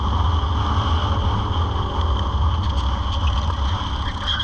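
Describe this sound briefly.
Go-kart engine heard from on board while racing, running continuously and rising and falling in pitch with the throttle through the corners.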